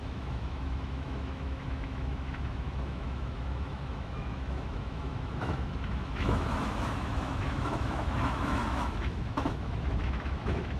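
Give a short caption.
Keihan 3000 series electric train running at speed, heard from inside the front car: a steady rumble of wheels on rail, with occasional clacks over rail joints.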